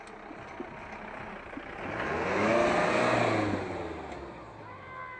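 A white SUV's engine drives past close by on a dirt track, growing louder to a peak about two and a half seconds in, then fading as its pitch drops away.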